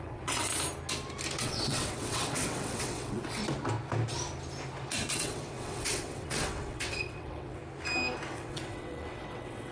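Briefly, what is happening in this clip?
Irregular clicks, knocks and rattles of hands handling the opened plastic embroidery unit of a CNY E900 embroidery machine, its carriage and wiring, over a steady low hum.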